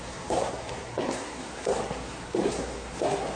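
Footsteps on a laminate floor: six steady steps, about two-thirds of a second apart.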